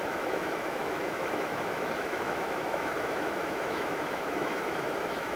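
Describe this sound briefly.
Steady outdoor background rush at an even level.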